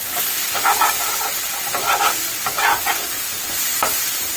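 Thick onion-tomato masala paste sizzling in a hot pan while a metal spoon stirs and scrapes it in short strokes, with one sharp knock about four seconds in. The masala is fried to the stage where it leaves the pan and no longer sticks.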